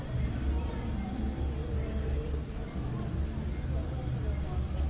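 Insect chirping: a high, even chirp repeated about three times a second, over a steady low hum.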